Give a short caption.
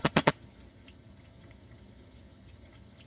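A cat licking at a plastic pet bowl.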